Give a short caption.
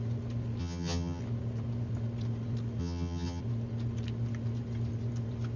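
Spoons and forks clinking now and then against plates and bowls as people eat, in scattered clusters of sharp clicks. A steady low hum runs underneath.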